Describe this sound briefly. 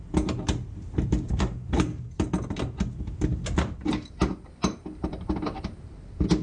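Irregular metallic clicks and clinks of hand work on a transfer case shifter cable and its bracket under a Jeep, over a steady low hum.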